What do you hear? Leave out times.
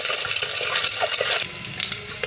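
Hard-boiled eggs frying in hot oil in an aluminium pressure cooker, sizzling and spattering loudly in several spells that start and stop abruptly.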